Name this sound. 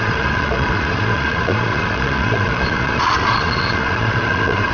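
model train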